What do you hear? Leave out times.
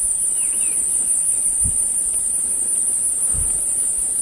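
Steady high-pitched insect drone.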